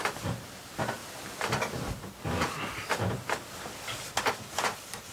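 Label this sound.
bunk bed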